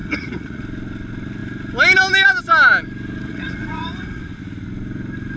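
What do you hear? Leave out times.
ATV engine revving up and falling back again and again as the quad churns slowly through deep mud.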